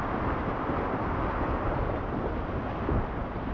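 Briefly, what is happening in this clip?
Glacier-fed alpine river in flood, its whitewater rushing and splashing right around a kayak, picked up close by a GoPro on the boat: a loud, steady rush of water that never lets up.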